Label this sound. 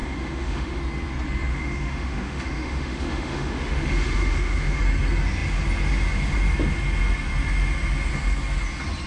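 forklift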